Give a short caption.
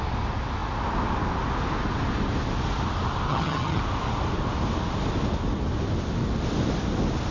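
Steady road noise from a moving car.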